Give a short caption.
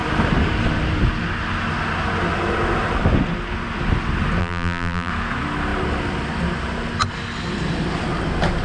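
DAF XF truck's diesel engine running steadily as the truck rolls slowly across the yard, with a few brief clicks and knocks.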